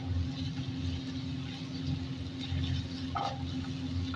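Wooden spatula stirring onions and ginger-garlic paste in a non-stick wok, with faint scraping and two knocks of the spatula against the pan near the end, a second apart. A steady low hum runs underneath.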